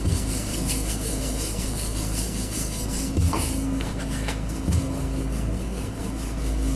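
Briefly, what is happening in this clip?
Wooden rolling pin rolling dough thin on a rolling board: a steady rubbing sound.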